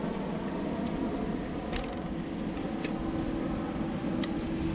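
Wind rushing over a bike-mounted camera's microphone and city street traffic while cycling, with a steady hum and a few light clicks.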